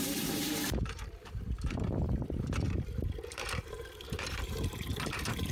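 Food sizzling in a cooking pot for about the first second. Then a hand pump is worked: irregular clanks and knocks of the handle and plunger, with water splashing out of the spout.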